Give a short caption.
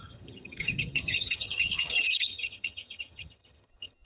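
Lovebird calling.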